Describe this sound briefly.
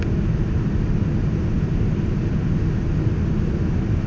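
Steady cabin noise of a Boeing 787-9 airliner in flight on descent: a low rumble of airflow and engines heard from a window seat.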